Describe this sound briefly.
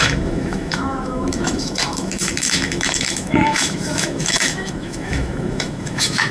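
Scissors snipping through a foil Pokémon booster pack wrapper, with crisp clicks and crinkling of the foil.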